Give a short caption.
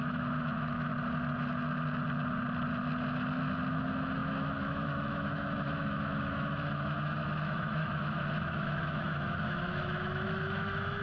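A motorcycle engine at speed on a race track. Its note sags slightly through a corner.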